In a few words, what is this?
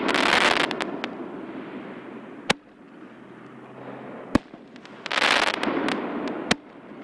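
fireworks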